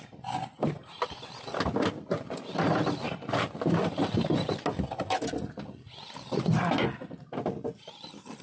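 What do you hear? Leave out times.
Fishing reel being cranked hard against a hooked fish on a bent jigging rod, with clicks and rattles from the reel and boat.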